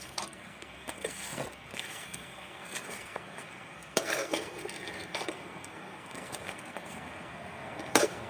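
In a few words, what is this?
skimmer and pot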